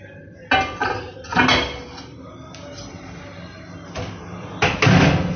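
A glass bowl set down with a few clinks inside a microwave oven, then the IFB microwave's door swung shut with a heavy thud about four and a half seconds in, the loudest sound.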